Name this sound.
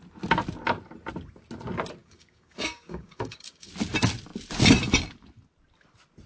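chain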